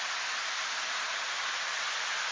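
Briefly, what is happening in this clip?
A steady, even rushing hiss that holds at one level, with no clicks, knocks or rhythm in it.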